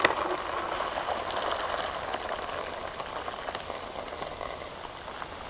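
Boiling water poured from a camping pot into a trekking meal pouch: a faint, steady liquid pour that slowly fades away.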